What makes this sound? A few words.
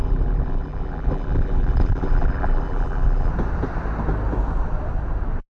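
train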